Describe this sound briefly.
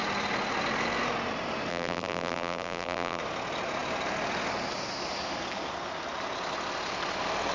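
Diesel engine of a Volvo FH fuel tank truck running steadily at idle, close by.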